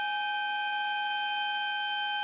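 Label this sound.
locomotive horn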